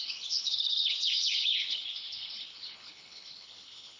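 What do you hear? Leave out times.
A songbird singing.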